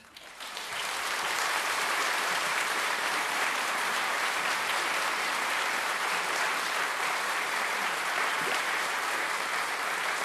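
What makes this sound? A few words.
applause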